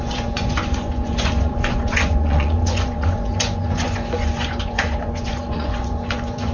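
A spatula stirring and scraping through sliced Maultaschen simmering in cream sauce in a pan, giving faint, irregular soft clicks and scrapes over a steady low hum.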